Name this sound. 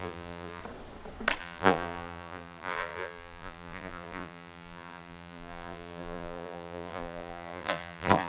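skateboard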